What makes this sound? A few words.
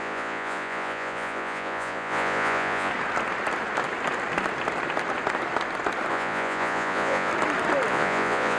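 applause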